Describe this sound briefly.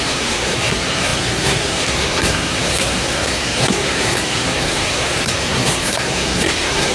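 Knife shaving a cedar billet into kindling: irregular light clicks and scrapes as the blade bites the wood, a few of them sharper than the rest.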